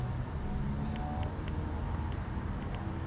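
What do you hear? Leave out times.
Road traffic noise: a steady hum of car engines and tyres, with scattered light clicks.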